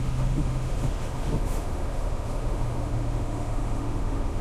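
Electric motor of a camper van's power sofa running steadily as the seat slides out toward the bed position: a low, steady mechanical hum.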